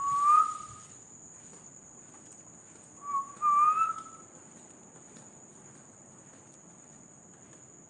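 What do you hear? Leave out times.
Crickets chirring in a steady high, unbroken tone.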